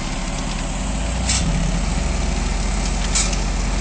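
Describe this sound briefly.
A chainsaw running at high revs as it cuts through a log, its pitch wavering.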